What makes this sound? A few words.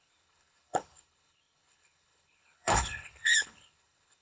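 stick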